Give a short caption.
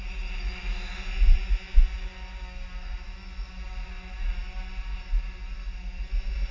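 Yuneec Typhoon H hexacopter's six motors and propellers humming steadily in flight, growing louder as it comes close.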